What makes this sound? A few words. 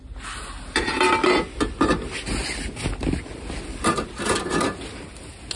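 cookware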